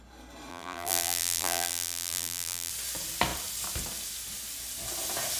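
Chopped peppers dropped into hot oil in a frying pan, sizzling steadily; the sizzle starts suddenly about half a second in. A sharp clack against the pan comes midway.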